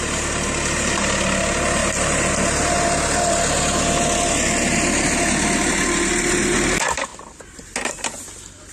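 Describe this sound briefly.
A few sharp knocks of a cleaver chopping on a wooden board.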